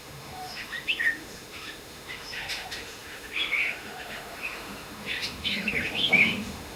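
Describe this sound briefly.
Red-whiskered bulbuls singing.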